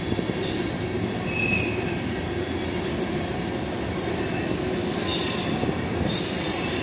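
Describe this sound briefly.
Freight cars rolling past on the rails, their wheels squealing in high tones that come and go over a steady rumble.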